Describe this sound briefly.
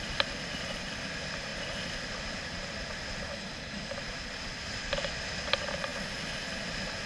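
Steady rush of airflow over a camera carried by a paraglider in flight, with a few faint clicks.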